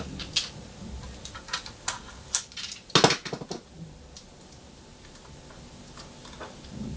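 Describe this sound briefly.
Hands handling a die-cast metal toy car, a 1:24 Chevy K5 Blazer, picking at tape stuck on its door.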